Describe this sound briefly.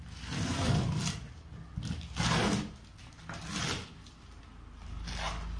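Printed wrapping on a cardboard stove carton being torn and ripped off by hand, in about four short rasping bursts.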